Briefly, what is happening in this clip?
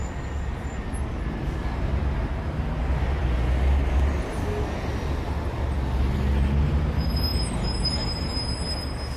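Steady rumble of road traffic, swelling slightly as vehicles pass.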